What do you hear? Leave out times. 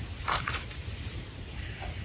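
Small wood fire burning in a portable grill, crackling with a few scattered sharp pops and snaps.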